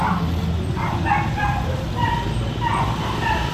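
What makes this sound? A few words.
dog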